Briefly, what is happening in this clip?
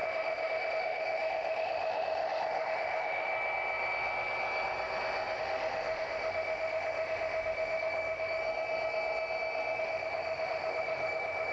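Sound of an EMD GP50 diesel engine, a steady running drone with a constant whine, played by the HO-scale locomotive's SoundTraxx Tsunami2 decoder through its small onboard speaker.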